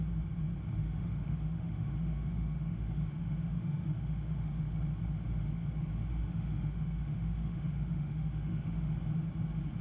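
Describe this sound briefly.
Piper Pawnee PA-25-235's Lycoming O-540 six-cylinder engine and propeller running steadily in flight, heard from inside the cockpit as a constant drone that does not change.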